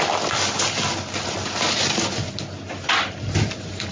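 Clear plastic bag crinkling and rustling as a folded garment is pulled out of it and unfolded, with irregular sharp crackles, the loudest about three seconds in.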